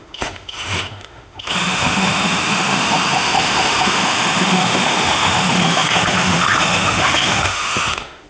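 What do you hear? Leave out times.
FLEX FX1271T 24-volt cordless hammer drill in speed one boring a 2 9/16-inch self-feed bit into a pressure-treated wood post. A few short trigger bursts come first.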